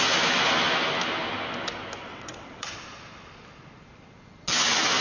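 Kral Puncher pre-charged pneumatic air rifle fired twice: once right at the start and again about four and a half seconds in, each a sharp report that fades away slowly. Between the shots come a few light clicks as the side lever is cycled, which cocks the hammer and indexes the magazine for the next pellet.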